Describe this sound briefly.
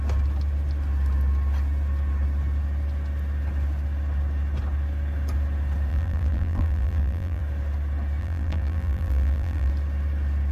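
Tractor engine running at a steady speed: a constant low drone with a few faint clicks over it.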